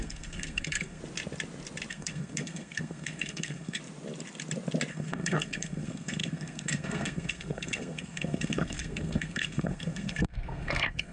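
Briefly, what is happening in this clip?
Underwater recording beside a boat's propeller: constant crackling clicks, with a few muffled low thumps and swishes of water as the camera is moved about.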